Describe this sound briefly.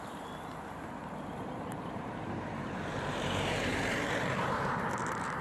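A car driving past close by.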